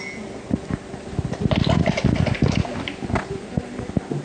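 A quick run of knocks, taps and rubbing from painting things being handled, densest in the middle, with a few single clicks before and after.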